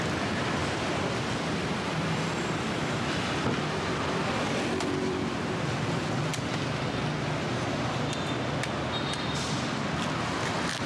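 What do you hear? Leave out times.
Steady road traffic noise, with the hum of motor vehicles swelling as they pass a few times.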